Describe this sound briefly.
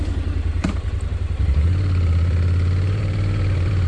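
Honda NC750X motorcycle's parallel-twin engine running steadily, heard from the rider's position.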